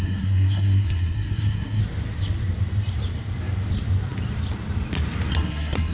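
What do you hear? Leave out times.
Steady low rumble.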